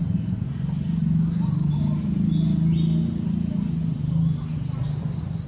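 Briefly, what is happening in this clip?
Insects calling.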